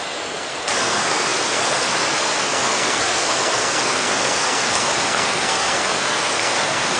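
Steady rush of a nearby mountain stream, an even hiss of flowing water that gets a little louder about half a second in.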